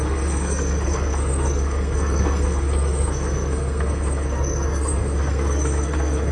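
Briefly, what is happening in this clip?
Steady drone of heavy diesel earthmoving machinery: a Komatsu crawler bulldozer pushing and spreading gravel, with road rollers and a grader working behind it. Faint high squeaks come and go over the engine noise.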